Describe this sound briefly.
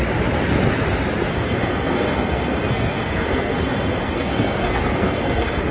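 Steady rush of a fast-flowing creek running over riffles, with a few sharp clicks.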